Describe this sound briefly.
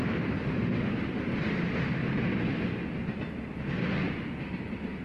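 BNSF freight train's cars rolling past on the track.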